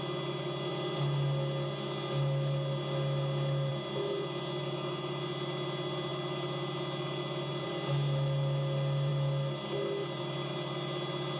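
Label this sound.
milling machine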